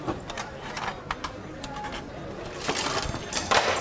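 School canteen clatter: scattered light knocks and clicks, with children's voices getting louder near the end.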